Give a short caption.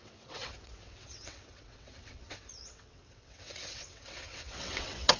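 Leafy garden greens rustling and snapping as they are picked and handled. It comes in two spells of crackly rustling with sharp snaps.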